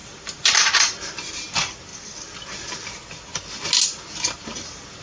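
Metal front plate of a Pioneer SA-620 amplifier being worked loose and lifted off the chassis: a handful of sharp metallic clicks and knocks, the loudest about a second in and again near four seconds.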